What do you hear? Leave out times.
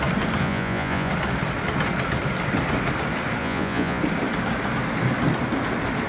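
OO gauge model trains running on the layout.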